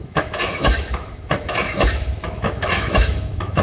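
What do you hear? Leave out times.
A diesel pile hammer on a guided-rod leader firing and driving a concrete pile, a steady even rhythm of sharp heavy blows, over the low drone of the crawler rig's engine.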